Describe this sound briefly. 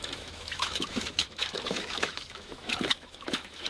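Weimaraner puppies eating wet food from a galvanized metal tub, a busy run of small irregular smacking, slurping and clicking sounds, with water sloshing as they move about in a shallow pool.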